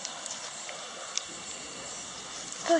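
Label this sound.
handling noise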